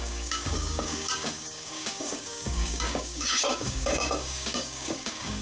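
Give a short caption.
Sliced onions sizzling in oil in a metal pot while a perforated steel spoon stirs them, with repeated short scrapes of metal on metal. The onions are being sautéed with turmeric just stirred in.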